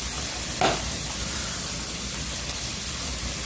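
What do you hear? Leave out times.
Diced onion sizzling in olive oil in a hot skillet, a steady hiss.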